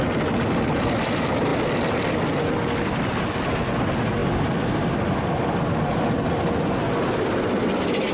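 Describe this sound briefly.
Tunnel car wash brushes and water sprays working over an SUV, heard from inside the cabin as a steady, loud wash of spray and scrubbing, with a thin steady tone from the wash machinery running through it.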